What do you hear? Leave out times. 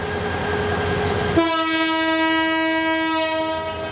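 Train noise starts abruptly.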